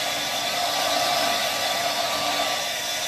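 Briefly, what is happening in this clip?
Hand-held hair dryer blowing steadily on wet hair, with a continuous rushing air sound that swells a little now and then as it is moved around the head.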